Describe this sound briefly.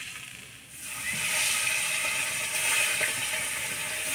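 Kokila fish frying in hot oil in an iron kadai.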